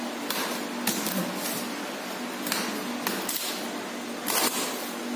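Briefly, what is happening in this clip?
Packing tape being slit and torn along the seam of a cardboard carton: a handful of short, hissy rips and scrapes, over a steady low hum.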